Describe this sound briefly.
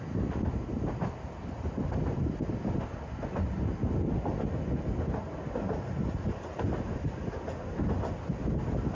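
Railway carriage running along the track, heard from its open side: a continuous low rumble with irregular clatter and knocks from the wheels and coupled carriages.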